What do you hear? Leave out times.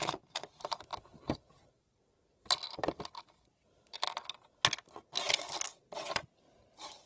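Small plastic toys being handled and knocked together, a toy pony figure and a plastic treasure-chest toy: a string of light clicks and clatters.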